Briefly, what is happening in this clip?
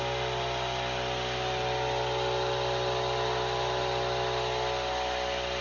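Radio-controlled model truck and low-loader.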